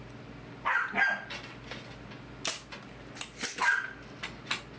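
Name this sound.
dog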